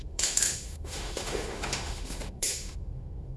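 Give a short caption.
Pliers snipping and scraping at insulated electrical wire, the insulation being cut and stripped back to bare copper: a run of short sharp clicks.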